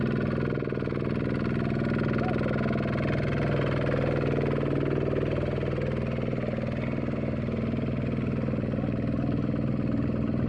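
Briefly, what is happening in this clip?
Single-cylinder diesel engines of two-wheel walking tractors running hard under load as they haul trailers through deep mud, with a rapid, even chugging.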